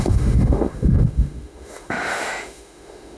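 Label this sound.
laughter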